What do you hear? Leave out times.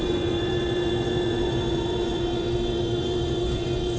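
Road and engine noise inside a car moving at highway speed.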